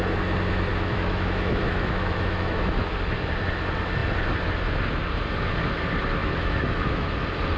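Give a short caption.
Husqvarna Svartpilen 401's single-cylinder four-stroke engine through its stock exhaust, running at a steady cruise.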